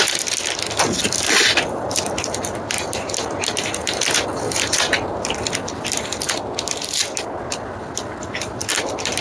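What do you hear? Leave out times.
A person eating close to the microphone: chewing fuet and snacks in a run of irregular crunching, clicking mouth sounds, with a couple of louder bites.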